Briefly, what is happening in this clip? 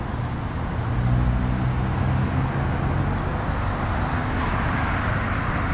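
Street traffic: a steady road rumble of cars driving past.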